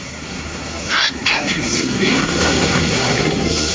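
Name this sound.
water splashing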